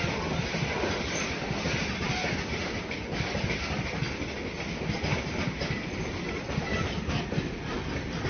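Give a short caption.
A train running past on a nearby track: steady noise of steel wheels on rail with many quick clacks over the rail joints.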